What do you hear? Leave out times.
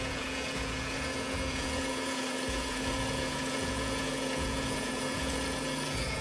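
Amzchef vertical slow juicer running steadily: a constant motor hum with the grinding of whole apples being crushed by the auger.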